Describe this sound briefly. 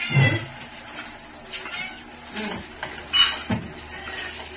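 A cat meowing several times in short pitched calls.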